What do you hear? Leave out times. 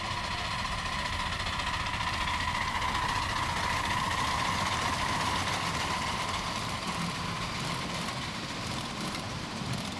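A 7½-inch-gauge miniature locomotive running by with a steady, rapid pulsing beat.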